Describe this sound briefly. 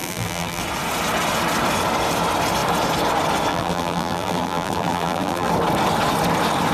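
Hot water pouring in a steady stream from a stainless steel kettle into a sink basin and down the drain, onto sodium hydroxide (lye) dumped there to clear a clog.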